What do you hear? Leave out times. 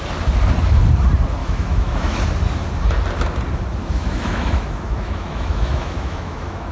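Wind buffeting the microphone.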